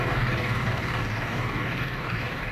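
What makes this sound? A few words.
water pipes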